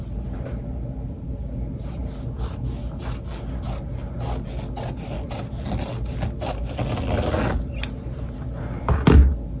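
Scissors snipping through Japanese fabric in a run of short cuts, with the cloth rustling as it is handled. Near the end there is a single loud thump against the table.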